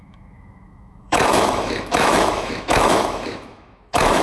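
Four 9mm pistol shots from a Sig Sauer M17, fired under a second apart with a slightly longer gap before the fourth, each ringing out briefly in an echo.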